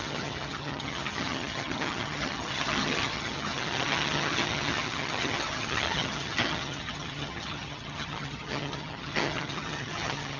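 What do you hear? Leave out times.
Lake Michigan waves washing against a rock breakwater, a loud steady rushing of water, with wind on the microphone.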